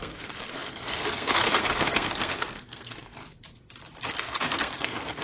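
Clear plastic cake-mix bag crinkling as it is shaken and squeezed to empty the dry mix into a plastic bowl, in two spells with a brief pause a little past the middle.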